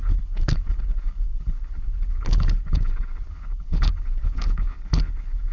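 Mountain bike riding a gravel trail: a steady low rumble of tyres and wind on the bike-mounted camera's microphone, broken by about six sharp rattling knocks as the bike hits bumps.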